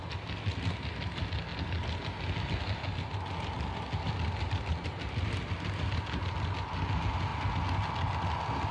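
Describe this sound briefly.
Märklin H0 model train running past on its track.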